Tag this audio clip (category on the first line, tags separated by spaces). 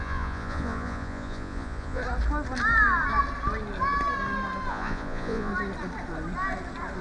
Soundscapes > Nature
nature raspberry-pi